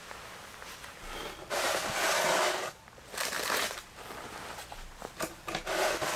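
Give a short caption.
Rustling and crinkling as camping gear is handled and rummaged out of a plastic crate.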